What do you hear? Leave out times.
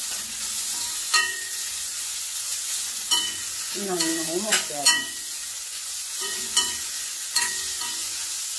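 Sliced onions sizzling in hot oil in a stainless-steel kadai, stirred with a steel ladle that clinks and scrapes against the pan.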